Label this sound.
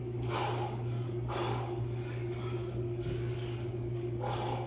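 breathing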